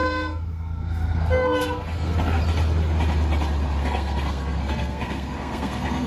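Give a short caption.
The 12260 Bikaner–Sealdah Duronto Express sounds its multi-tone horn in two blasts.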